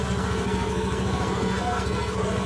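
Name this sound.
engine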